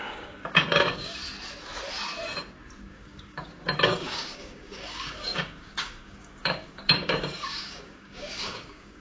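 A brush scrubbing out the cylinder bores of a freshly honed Ford Zetec engine block: irregular rasping strokes against the bore walls, loudest about half a second in and around three and a half seconds in, with a few sharp knocks between them.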